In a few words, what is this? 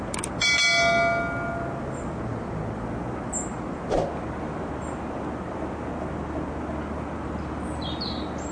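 ambience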